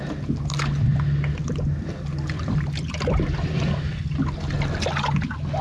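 A boat's engine hums steadily at idle while water trickles and sloshes, with scattered light knocks and clicks.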